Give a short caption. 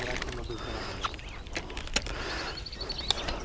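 A small largemouth bass splashing at the water's surface as it is reeled in and swung out of the water on the line.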